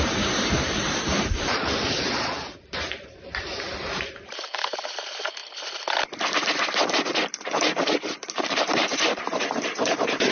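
Microfiber cloth rubbing over fabric couch upholstery: a steady scratchy swishing for the first few seconds, then, after a short pause, a run of short, rough scrubbing strokes.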